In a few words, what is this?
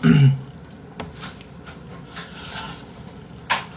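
plastic bag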